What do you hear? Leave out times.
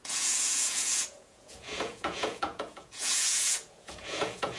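Electric drill spinning a small pointed steel part of an ice axe while sandpaper is held against it by hand.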